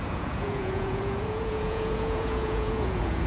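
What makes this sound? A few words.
road traffic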